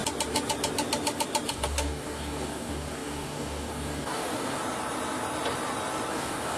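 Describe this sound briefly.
Battery-factory machinery running with a steady low hum, joined in stretches by a fast regular clicking; the sound changes abruptly several times.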